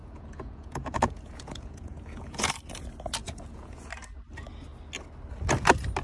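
The side-mounted exterior folding ladder of a Land Rover Defender 110 being unlatched and worked by hand: a series of sharp metallic clicks, clacks and short rattles. A cluster comes about a second in, a longer rattle follows a little later, and the loudest clack comes just before the end.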